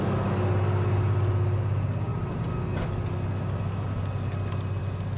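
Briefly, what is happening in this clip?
Deutz Fahr 6175 TTV tractor's six-cylinder diesel engine running steadily under load while pulling a chisel plow through the soil.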